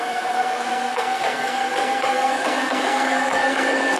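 Hankyu 3300-series electric train pulling out past the platform, its motors whining in a tone that rises slowly as it gathers speed. Its wheels clack over the rail joints in pairs, the pairs coming closer together.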